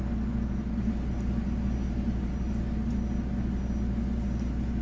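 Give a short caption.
City bus engine and running gear, a steady low drone heard from inside the passenger cabin as the bus drives along.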